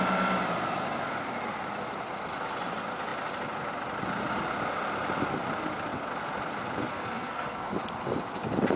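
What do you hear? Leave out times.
Caterpillar RT80 telescopic forklift's diesel engine running as the machine drives.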